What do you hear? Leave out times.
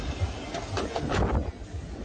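Wind buffeting a phone's microphone: an uneven low rumble that surges and drops, with a few short knocks from the phone being handled.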